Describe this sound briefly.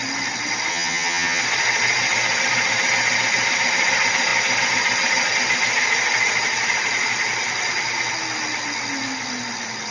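Crystalyte X5404 direct-drive brushless hub motor spinning its wheel in the air, with an electric whine.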